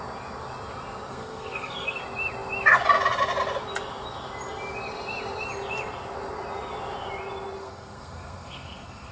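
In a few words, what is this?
wild turkey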